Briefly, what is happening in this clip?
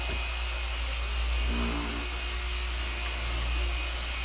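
Steady low electrical mains hum with a faint background hiss; no distinct wiping or spraying sounds stand out.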